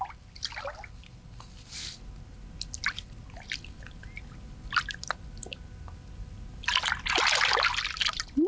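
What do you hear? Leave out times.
Pond water splashing and sloshing around the legs of a person wading in the shallows.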